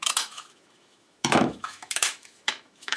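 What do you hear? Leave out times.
Tin snips cutting through a thin polypropylene cup.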